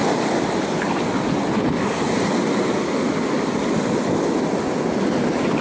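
Waves washing steadily, with wind buffeting the microphone.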